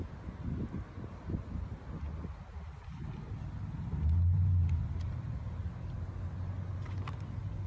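Low engine rumble of a motor vehicle close by, swelling to its loudest about halfway through and then holding steady.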